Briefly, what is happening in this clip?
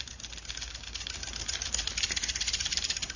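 Blue plastic-handled scissors opened and closed very fast on nothing, the steel blades snipping together in a rapid run of crisp metallic clicks.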